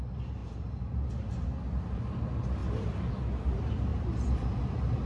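Calgary C-Train light-rail train pulling in beside the platform, a low rumble that grows louder as the cars pass close by.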